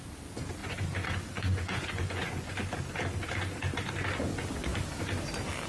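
Keystrokes on a computer keyboard: irregular quick clicking that starts about half a second in, over a low steady hum.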